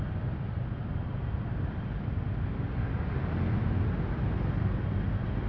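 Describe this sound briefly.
Steady low rumble of dense, slow-moving road traffic, with motor scooter and car engines close around.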